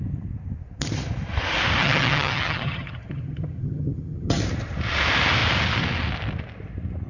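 Daytime aerial fireworks: two loud shell bursts, about half a second in and again some three and a half seconds later. Each bang is followed by a hiss that fades over about two seconds, over a steady low rumble.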